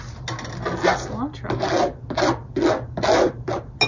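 Utensil scraping chopped cilantro across a flexible plastic cutting board into a bowl: repeated rasping strokes, about two a second, with a sharp click near the end.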